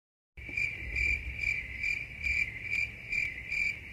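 A cricket's steady high trill, swelling in even pulses a little over twice a second over a faint low rumble. It starts about half a second in, after a moment of silence.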